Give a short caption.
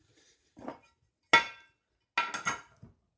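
Finned cast heat sinks of Kicker ZR series car amplifiers knocking and clanking on a wooden surface as the amps are handled and moved.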